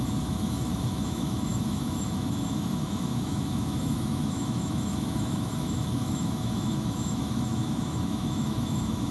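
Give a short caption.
Steady whine and low rumble from a parked Airbus A319's turbines, holding several even tones with no rise or fall.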